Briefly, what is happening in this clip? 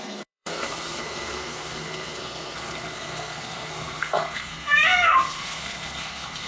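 A shower head runs water steadily into a tub of water.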